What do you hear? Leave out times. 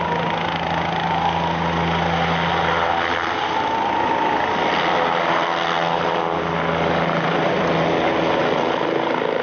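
Helicopter lifting off and flying away low.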